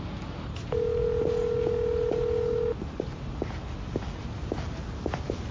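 A telephone dial tone, one steady tone, sounds for about two seconds starting half a second in. A series of short clicks runs through and after it, like the handset's keys being pressed.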